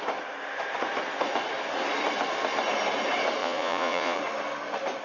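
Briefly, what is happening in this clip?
JR West 103 series 3500 electric train passing, its wheels clicking over the rail joints.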